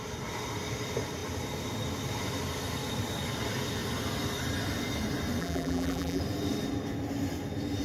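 A red diesel shunting locomotive rolling past on the yard tracks, its engine running under a steady rail rumble, with a thin high wheel squeal. The engine tone grows stronger in the second half as the locomotive passes closest.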